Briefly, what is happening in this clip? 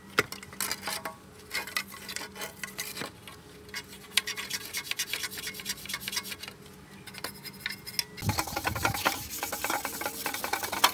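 An engine part being sanded or scrubbed.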